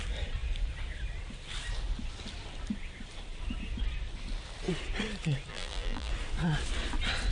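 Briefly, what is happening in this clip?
A man's short, scattered grunts and muttered vocal sounds.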